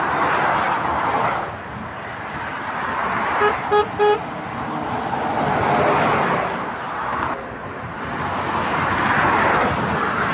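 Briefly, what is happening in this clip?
Motorway traffic passing one vehicle after another, lorries and cars.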